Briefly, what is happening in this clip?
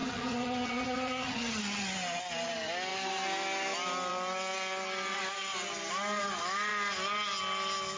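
Several vintage racing go-karts' small engines running at high revs together, their pitches overlapping. Each rises as a kart accelerates and falls away as it lifts for the corners.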